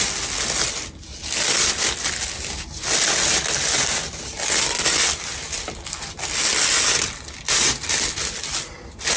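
Thin plastic bag crinkling and rustling as it is wrapped and tucked around a bowl by hand, in irregular bouts with short pauses.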